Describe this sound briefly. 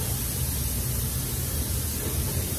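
Compressed-air paint spray gun hissing steadily as colour is laid on the truck cab's interior.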